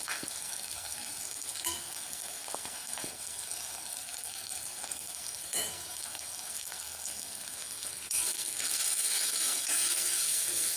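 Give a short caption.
Onion, tomato and green chillies frying in oil in a stainless steel wok, sizzling loudly.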